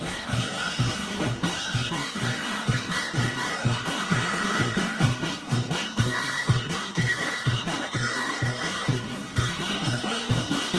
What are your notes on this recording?
Ensayo semanal de los Grallers de Sant Bartomeu.